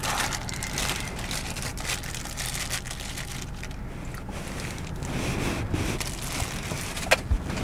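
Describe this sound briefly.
A small plastic bag crinkling and rustling in uneven bursts as it is handled.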